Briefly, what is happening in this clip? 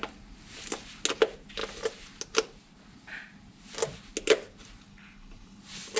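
Stud wrench clicking and scraping on the screw-in metal studs of a soccer boot's SG soleplate as they are unscrewed, with irregular light clicks and knocks from handling the boot.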